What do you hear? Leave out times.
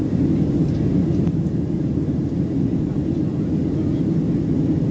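Steady low cabin noise of a Boeing 737-700 in flight, heard from a seat over the wing: its CFM56-7B jet engines and the airflow past the fuselage, unchanging throughout.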